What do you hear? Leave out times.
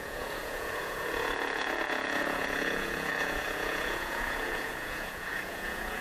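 Street noise heard while riding a bicycle: a steady wash of wind and rolling noise.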